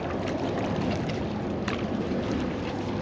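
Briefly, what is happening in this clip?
Steady wind and water noise along a seawall, with a faint low steady hum underneath and a few light clicks scattered through.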